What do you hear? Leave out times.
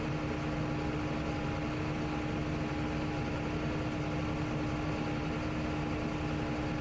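John Deere 8100 tractor's six-cylinder diesel engine running steadily, heard from inside the cab, while pulling a John Deere 466 baler along a windrow.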